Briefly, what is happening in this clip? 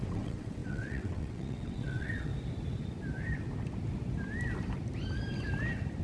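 Steady wind rumble on the microphone over choppy river water.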